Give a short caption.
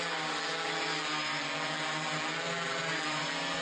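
Motor and propeller buzz of a VTOL fixed-wing model plane in forward flight overhead.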